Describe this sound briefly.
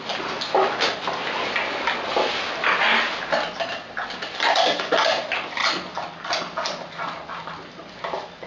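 Australian Kelpie eating raw meat from a glass bowl: irregular chewing and wet smacking.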